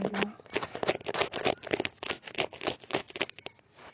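Fingernails scratching skin right against a phone's microphone: a rapid run of rasping scratch strokes, about five a second, that stops shortly before the end.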